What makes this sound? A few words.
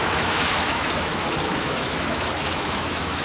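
rain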